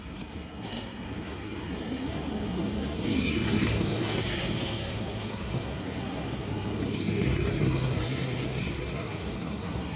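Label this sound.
vehicle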